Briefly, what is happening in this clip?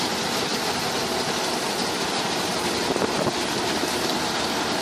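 Paddy combine harvester running, a loud, steady engine-and-machinery noise that holds at a constant level throughout.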